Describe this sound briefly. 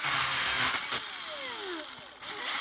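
Milwaukee M18 Fuel cordless electric chainsaw cutting into an alligator juniper trunk, its motor whine wavering in pitch under load.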